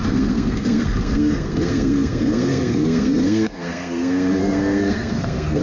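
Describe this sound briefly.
Yamaha 250 two-stroke motocross bike engine heard from on the bike, revving up and down again and again as the rider works the throttle along the track.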